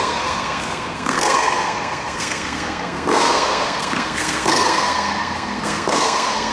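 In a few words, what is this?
tennis ball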